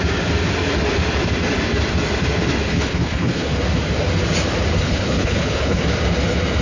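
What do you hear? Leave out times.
Iron ore train's wagons rolling past on the rails: a steady wheel rumble with a few sharp clanks and knocks from the wagons.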